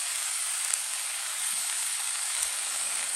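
Sliced sweet potatoes and onions sizzling steadily in a hot electric cook pan, with an occasional faint pop.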